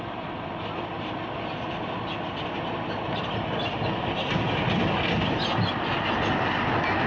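Mitsubishi Fuso dump truck's diesel engine running as the truck approaches and passes close by, growing louder, with a cluster of loud knocks and rattles about five seconds in as it goes past.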